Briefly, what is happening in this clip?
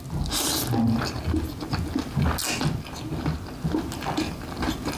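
Close-up wet chewing and mouth sounds of someone eating spicy mixed noodles and braised pork trotter, with frequent sharp clicks of metal tongs on the bowl.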